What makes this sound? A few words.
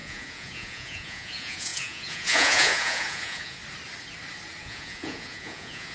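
water splash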